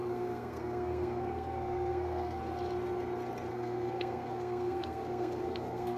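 Metal lathe running with a steady whine and a hum that pulses about once a second. A drill bit in the tailstock chuck is fed into the end of a metal pin, enlarging the hole so it can be tapped for a grease fitting. A few faint ticks sound over it.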